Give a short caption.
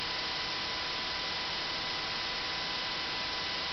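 Steady electrical hiss with a faint high-pitched whine held at one pitch; no distinct events.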